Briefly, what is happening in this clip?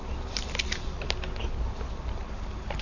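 Close-miked mouth sounds of a person eating.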